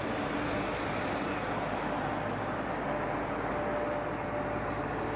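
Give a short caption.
Trenitalia Minuetto regional train arriving and running past along the platform.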